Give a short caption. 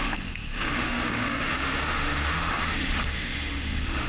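Dirt bike engine revving up and down as it is ridden, the pitch rising and falling with the throttle and gear changes.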